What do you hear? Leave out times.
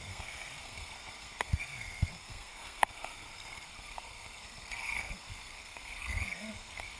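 Steady rush of water from a waterfall, broken by a few sharp metal clicks from the carabiners and rappel gear and low bumps of handling against the camera.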